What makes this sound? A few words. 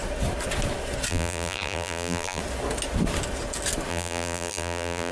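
phone back glass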